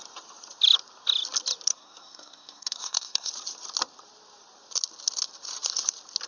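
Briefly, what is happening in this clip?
European greenfinches feeding at a mesh bag of peanuts: a busy, irregular run of pecking clicks, crackles of the bag and wing flutters, with a brief high note or two.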